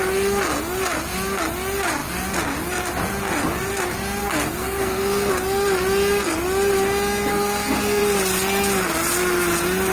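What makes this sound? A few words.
machine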